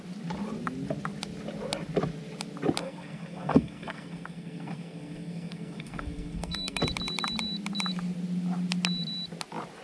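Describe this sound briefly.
Minn Kota i-Pilot electric trolling motor running with a low hum.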